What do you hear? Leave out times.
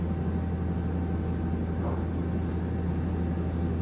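Okuma Captain L-470 CNC lathe running with its spindle and chuck turning.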